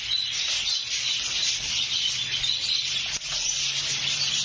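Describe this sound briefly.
A shopful of caged lovebirds chirping and chattering at once: a dense, unbroken chorus of high chirps with no pauses.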